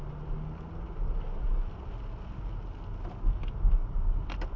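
Low steady rumble of a car driving slowly over a wet street, heard from inside the car's cabin. A few short knocks come near the end, then a loud hit right at the end.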